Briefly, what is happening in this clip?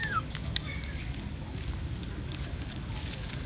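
Scattered crinkles and clicks as a baby long-tailed macaque chews and handles a plastic snack wrapper, over a steady low rumble.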